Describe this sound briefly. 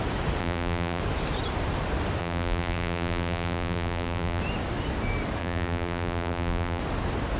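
Steady open-air valley ambience: a constant high-pitched insect trill, a few short scattered bird chirps, and a steady low rumbling noise underneath.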